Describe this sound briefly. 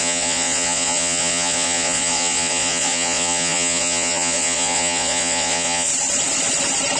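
A paint spray gun hissing as it sprays, over a small motor or pump running steadily with a fast, even pulse.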